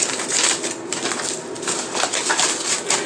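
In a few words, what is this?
paper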